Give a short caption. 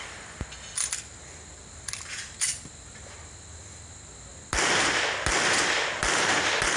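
Springfield XD(M) 5.25 9mm pistol firing: a few fainter sharp cracks early.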